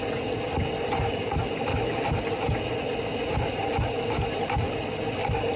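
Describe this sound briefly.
Kitchen knife chopping scallions on a wooden cutting board.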